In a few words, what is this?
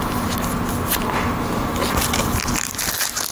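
booster pack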